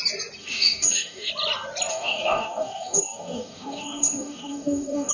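Birds calling: a short, high, falling chirp repeated about once a second, with a run of five low, evenly spaced hoots from another bird about four seconds in.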